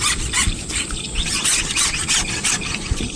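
Carbon sections of a telescopic fishing pole rubbing and squeaking in the hands: a quick, uneven series of short, high scrapes, about three a second.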